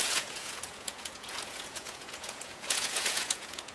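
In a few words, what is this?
plastic bag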